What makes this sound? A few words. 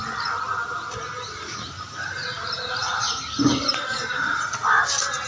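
birds, paper pages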